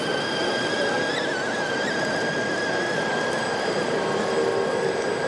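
Steady high-pitched whine of a radio-controlled model forklift's electric motor and gearbox as it tows a train of small loaded trailers, over a steady background din.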